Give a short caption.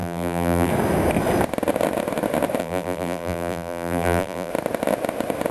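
Aerial fireworks display: shells bursting in a rapid, near-continuous string of bangs and crackles.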